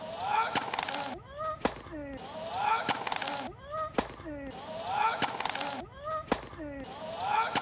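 Tennis serves heard four times, about two seconds apart: a racket strikes the ball with a sharp crack, and the server lets out a short exhaled grunt that slides in pitch. The grunts are the natural, unforced kind that come out with the breath on the stroke.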